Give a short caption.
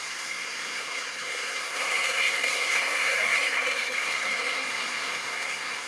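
Triang OO-gauge model train running round its track: the small electric motor whirs and the wheels rattle along the rails.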